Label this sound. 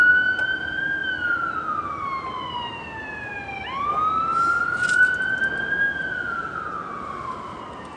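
siren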